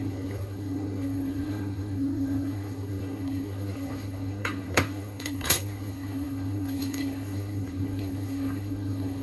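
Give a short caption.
Metal fork clinking and scraping in an open sardine tin and against a plate, in light scattered clicks.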